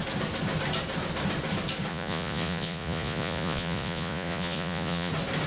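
Flat-belt-driven drill press and overhead line shafting running: a steady mechanical clatter with scattered light clicks.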